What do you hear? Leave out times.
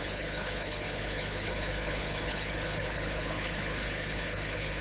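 Small garden-tractor engine running steadily at an even speed, a constant hum that does not change in loudness.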